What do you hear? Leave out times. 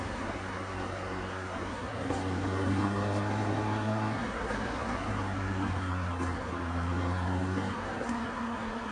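BMW's exhaust heard at the dual tailpipes while driving, a steady engine note over road and wind noise.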